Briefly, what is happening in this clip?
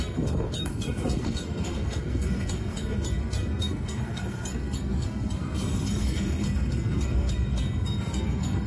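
Freight cars (covered hoppers and tank cars) rolling past at a crossing.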